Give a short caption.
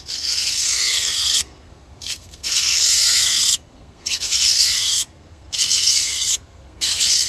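Knife edge stroked along abrasive sandpaper wrapped tight on a flat block, about fifteen scraping strokes alternating between the two sides of the blade. Each stroke is a hiss with a short pause after it, the strokes getting shorter and more even as they go.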